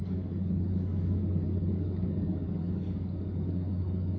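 Helicopter's rotor and engine running as it lifts off and climbs, heard from a distance as a steady low drone.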